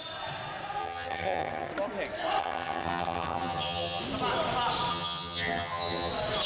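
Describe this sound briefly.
Indoor basketball game: the ball bouncing on the wooden court amid players' voices calling out, echoing in a large sports hall.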